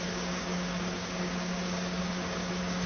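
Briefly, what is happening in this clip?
Steady machine hum, fan-like: an even hiss with a low, unchanging drone underneath.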